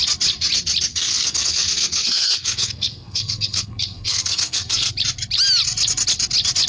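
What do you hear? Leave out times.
Bird-lure recording for calling in small songbirds: a dense, loud, continuous chatter of high-pitched chirps and rapid clicking calls.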